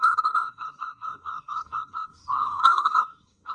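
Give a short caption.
Zebra dove (perkutut) singing in full voice.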